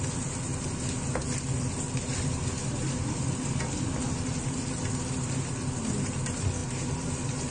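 Cubes of fatty meat sizzling steadily in hot oil in a nonstick frying pan, with a spatula stirring them and clicking against the pan now and then. The fat is being rendered out of the meat.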